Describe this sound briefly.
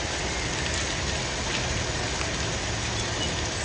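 BR Standard Class 4 2-6-4 tank steam locomotive standing with steam escaping, a steady hissing rush over a low rumble.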